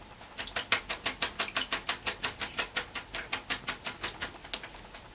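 Red-crowned parakeet (kakariki) bathing in a washbasin, flapping its wet wings in a quick, even patter of about seven beats a second that spatters water. The beats start just under a second in and stop about five seconds in.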